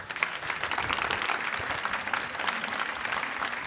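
Audience applauding, a steady patter of many hands clapping that begins right away and holds level.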